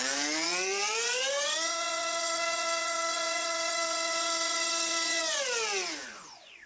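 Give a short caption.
Hobbyzone AeroScout S2's brushless electric motor driving a Master Airscrew 5x4.5 bullnose two-blade propeller, run up to full throttle for a static thrust test.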